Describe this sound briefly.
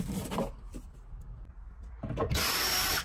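Cordless drill-driver running in several short bursts as it drives out screws and bolts from a van's console and floor panels. Between the bursts come clicks and knocks of metal parts and tools being handled.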